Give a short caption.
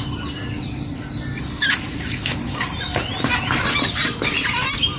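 Insects trilling steadily in a high, continuous chorus.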